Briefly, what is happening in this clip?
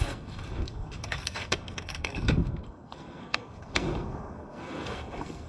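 Irregular clicks, clanks and scrapes of scrap metal being handled and cut: a brass hose bib on copper pipe worked with long-handled cutters.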